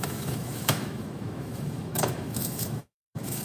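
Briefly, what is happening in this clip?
About four sharp clinks and knocks of kitchenware being moved on a counter, among them a stainless steel mixing bowl, over a steady background hiss.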